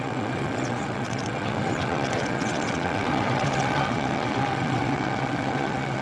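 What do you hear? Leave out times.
Union Pacific double-stack intermodal train's cars rolling across a steel trestle viaduct.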